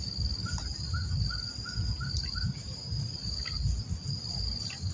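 Insects trilling steadily in a high, pulsing chorus over a low rumble, with a run of about seven short chirps about a second in.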